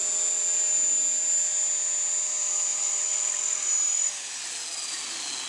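Align T-Rex 500 electric RC helicopter flying low, its brushless motor and gears giving a steady high whine over the rotor noise. A little over three and a half seconds in, the whine stops and the sound falls in pitch as the motor throttles down and the rotor slows.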